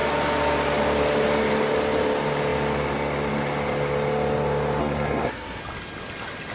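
Outboard motor of a small open boat running steadily as the boat pulls away, an even hum with several fixed tones. It cuts off suddenly about five seconds in, leaving only a faint hiss.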